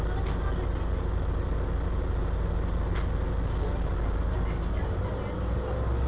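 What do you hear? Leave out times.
Steady low rumble of a city bus's engine and road noise heard from inside the cabin while the bus moves.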